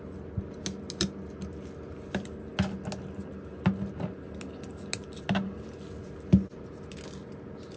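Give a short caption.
Irregular small clicks and taps of hand tools on smartphone parts during a phone repair, over a steady low hum.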